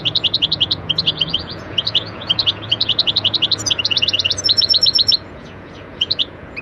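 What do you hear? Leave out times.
European goldfinch singing: long phrases of fast, repeated twittering notes, broken by short pauses.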